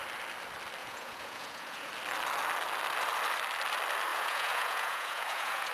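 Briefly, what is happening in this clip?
Garden-railroad model train running along its track, heard from a camera riding on it: a continuous rushing rumble of wheels on rail that swells and fades, with a few faint knocks.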